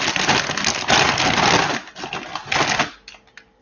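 A plastic tortilla-chip bag crinkling and rustling as a hand rummages inside it for a chip. The crinkling is dense for about three seconds, then stops, leaving a few light ticks.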